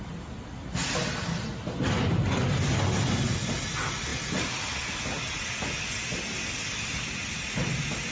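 Steady air hiss from a high-frequency plastic and paper card welding machine during its working cycle. The hiss starts suddenly about a second in and stops just before the end, with a louder low rumble about two and a half seconds in.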